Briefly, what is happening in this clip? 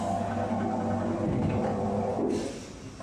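Benchtop tin can sealer (can seaming machine) on a test run after adjustment.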